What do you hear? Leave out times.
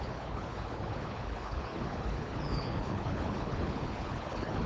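Wind gusting over an outdoor microphone.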